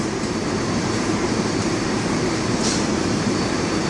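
A New York City subway train standing at the platform with its doors open, its air-conditioning and under-car equipment humming steadily. A brief hiss comes about three seconds in.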